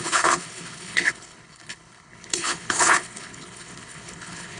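Spatula stirring and scraping sautéing tuna around a frying pan in a few short bursts, over a faint sizzle.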